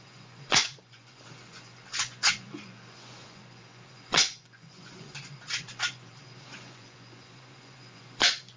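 Airsoft pistol firing three sharp snaps, about half a second in, near the middle and near the end, with fainter clicks of the gun being handled in between. The magazine spring is misfeeding, so the shots come slowly and irregularly.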